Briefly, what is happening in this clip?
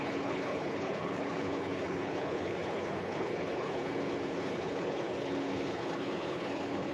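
Farm tractor engine running with its towed sprayer working.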